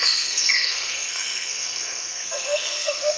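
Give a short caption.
Birds chirping and calling in a forest soundscape.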